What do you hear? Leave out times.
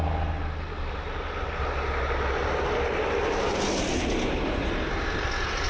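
Off-road 4x4s driving past one after another on a snowy track.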